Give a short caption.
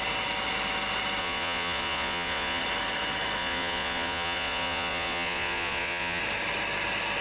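Carpet-cleaning extractor's vacuum motor running steadily: a loud rush of air with a high whine over it.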